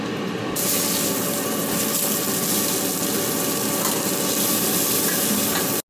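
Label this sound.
frying patty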